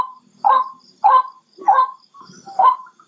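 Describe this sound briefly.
White-breasted waterhen calling.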